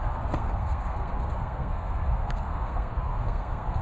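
Footsteps on grass with a steady rustling hiss and low rumble, the sound of a handheld recorder being carried by someone walking.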